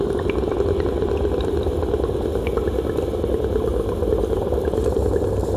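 Steady wash of choppy sea water splashing around the boat, with wind rumbling on the microphone and small scattered ticks of spray.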